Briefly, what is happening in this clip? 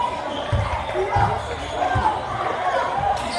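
Basketball dribbling and bouncing on a hardwood gym floor during live play, with crowd and player voices calling out in an echoing gym.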